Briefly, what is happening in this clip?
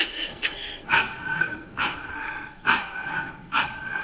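Perseus horizontal model steam engine running on compressed air.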